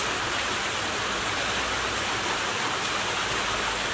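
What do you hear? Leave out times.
Small waterfall spilling over rocks into a pool: a steady, even rush of water with no change.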